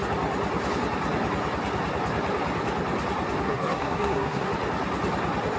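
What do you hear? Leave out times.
Mobile rice mill running: its engine drives the husker and polisher by belt, a loud, steady mechanical din with a rattle as grain is fed through.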